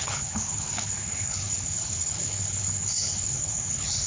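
Steady outdoor background: a constant high-pitched whine over a low rumble, with a few light clicks and rustles.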